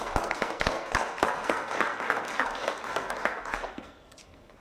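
Audience applauding, dense and steady at first, dying away to a few scattered claps about four seconds in.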